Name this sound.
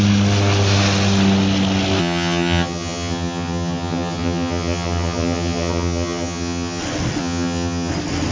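aircraft engine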